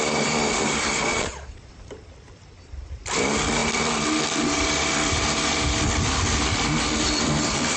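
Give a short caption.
Electric pressure washer running with a steady motor whine under the hiss of its water jet, spraying the deck of a walk-behind mower.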